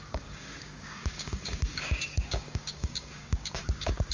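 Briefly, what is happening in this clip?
Fingertips tapping on a smartphone's touchscreen keyboard while typing a message: a run of quick, irregular taps, with a faint steady hum underneath.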